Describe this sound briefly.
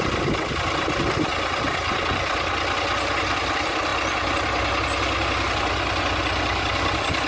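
Diesel tractor engine running steadily under load as the tractor drives over a pile of chopped silage to pack it down.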